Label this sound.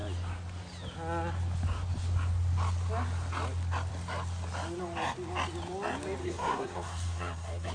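dog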